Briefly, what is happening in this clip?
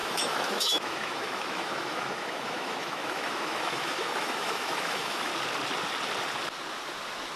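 Shallow stream running over rocks, a steady rush of water.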